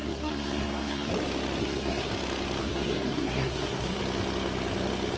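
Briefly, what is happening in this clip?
Big diesel engine of a pulling truck running hard under load, dragging a weight sled, with a deep steady note.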